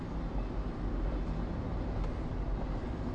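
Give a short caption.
CSX freight train rolling past on elevated track: a steady, unbroken noise of railcar wheels on the rails.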